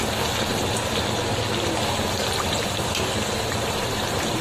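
Papdi (wheat-flour discs) deep-frying in very hot oil in a kadai: a steady sizzle with scattered small crackles, and one sharper pop about three seconds in.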